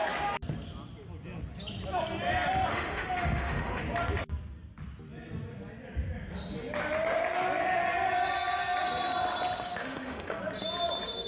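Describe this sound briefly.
Basketball bouncing on a hardwood gym floor during play, with players' voices calling out across a large, echoing gym.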